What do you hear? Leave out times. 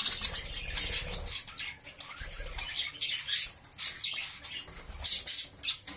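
A cage of white budgerigars chattering with rapid high chirps, with their wings fluttering now and then.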